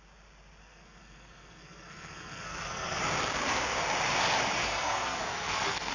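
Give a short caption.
A passenger train passing through on the main line.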